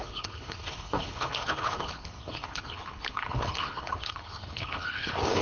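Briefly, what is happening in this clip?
Close-miked eating sounds: a run of sharp mouth clicks and smacks while chewing.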